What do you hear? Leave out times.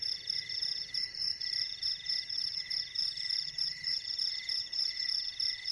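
Several crickets chirping together at different pitches and rhythms.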